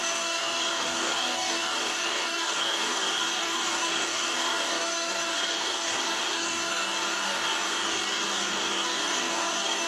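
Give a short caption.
Hercus PC200 CNC lathe running under Mach3 control, turning a shoulder on 12 mm aluminium bar: a steady machine whine made of many tones.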